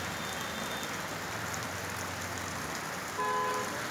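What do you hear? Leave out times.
Steady noise of heavy rain and water over a flooded street, with a vehicle engine running low underneath.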